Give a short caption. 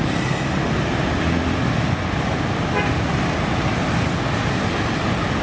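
Diesel locomotive hauling a local passenger train, its engine rumbling steadily as it approaches, over steady road traffic noise from the street beside the line.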